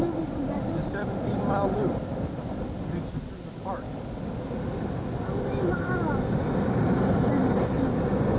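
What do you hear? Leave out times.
Cabin noise of a vehicle driving on a dirt road.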